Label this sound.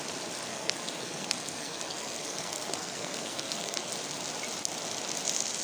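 sizzling food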